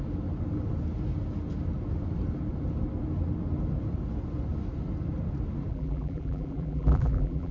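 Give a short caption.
Steady low road and wind rumble inside a car travelling at highway speed in strong typhoon winds.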